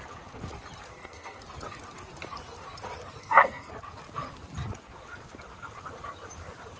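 A dog barks once about three seconds in, a short loud call standing out over faint background sounds of dogs.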